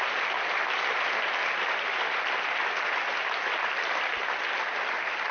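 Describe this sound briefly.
Audience applauding steadily, a dense sustained patter of many hands clapping.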